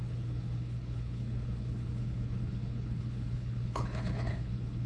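A steady low hum, with a sharp click and a brief clatter about four seconds in as a small item is set down on the kitchen counter.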